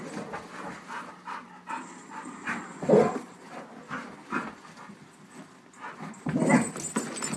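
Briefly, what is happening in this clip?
A Rottweiler and a West Highland terrier in rough play: dog panting throughout.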